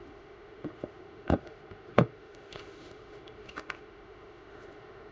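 Handling noises from a phone and its cardboard box being unpacked: a scattered series of short, sharp clicks and light knocks. The two loudest come about a second and a half and two seconds in, then a few fainter clicks near four seconds.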